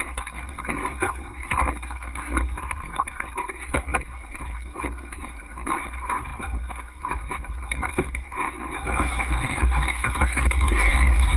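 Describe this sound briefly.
Wind rumble on a mast-mounted camera above a small sailing dinghy, with frequent short knocks and rattles from the mast and rigging.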